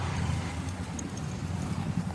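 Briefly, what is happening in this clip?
Light knocks and clicks of a metal power-window regulator and motor being handled and fitted, over a steady low hum.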